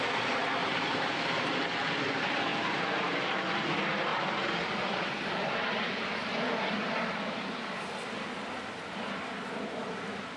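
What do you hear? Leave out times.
US Coast Guard HH-65 Dolphin (Eurocopter AS365 Dauphin) twin-turbine helicopter flying past: steady turbine whine and rotor noise.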